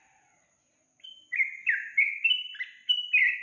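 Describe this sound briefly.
Yellow-vented bulbul (trucukan) singing: fast runs of short, bubbling whistled notes, each sweeping quickly up or down.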